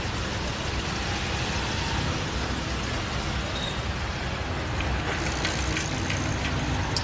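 Road traffic: cars passing on a street, a steady rumble, with a few short clicks in the second half.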